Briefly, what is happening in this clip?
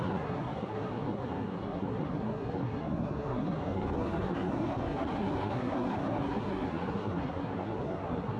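2002 BMW E46 330Ci cruising: a steady rush of wind and road noise, with wind buffeting the microphone and no distinct engine note standing out.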